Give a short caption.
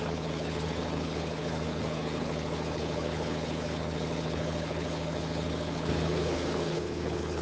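Crab-fishing boat's inboard engine running steadily under way, its drone mixed with the rush of wake and wind.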